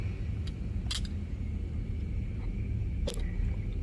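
A few sharp clicks, two of them clear, about two seconds apart, over a low steady hum: the camera being handled and repositioned.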